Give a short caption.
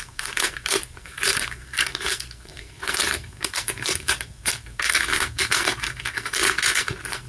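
A Lego-brick 3x3 puzzle cube being turned fast in a speedsolve.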